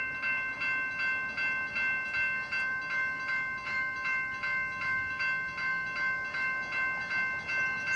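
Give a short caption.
A train going by.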